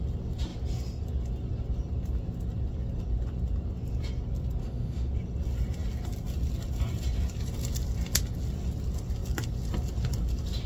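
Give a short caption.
Eggs sizzling and crackling faintly in a hot cast iron skillet while a metal spatula scrapes and taps against the pan.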